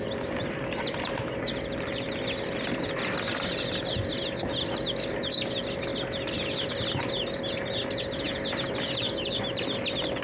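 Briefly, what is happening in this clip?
A brood of about fifty young chicken chicks peeping without pause, many short high falling chirps overlapping into a chorus.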